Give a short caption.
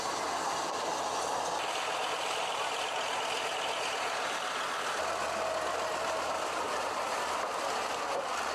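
Tracked armoured vehicle's engine running steadily as it drives up onto a loading ramp, with a few abrupt shifts in level.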